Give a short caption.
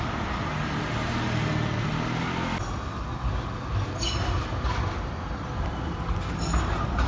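Melbourne electric trams rolling past close by.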